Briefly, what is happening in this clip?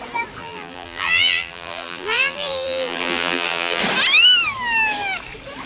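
Children's high-pitched squeals and calls, several rising-and-falling cries, over water splashing in the shallows.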